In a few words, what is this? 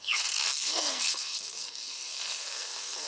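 firework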